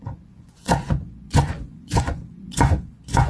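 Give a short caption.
A kitchen knife chopping deseeded red and green chili peppers on a thick wooden cutting board.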